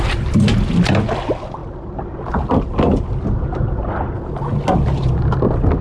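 A boat's engine running steadily with a low rumble, under a haze of wind and water, broken by several short sharp knocks and clicks.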